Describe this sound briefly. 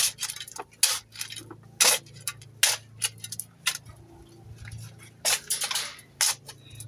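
Metal garden tool digging and turning stony soil.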